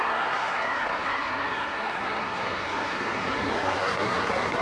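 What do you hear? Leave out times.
A DB class 225 diesel-hydraulic locomotive hauling a train of towed locomotives runs past, its engine a steady drone under the hiss of road traffic.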